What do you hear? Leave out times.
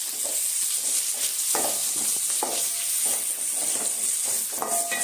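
Oil sizzling in a metal kadai as whole brinjals and small onions are sautéed, with a wooden spatula scraping and stirring through them against the pan.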